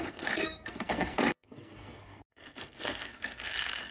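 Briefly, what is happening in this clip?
Hard wax beads poured into the empty stainless-steel pot of a Mylee wax warmer, rattling and clinking against the metal in many short bursts.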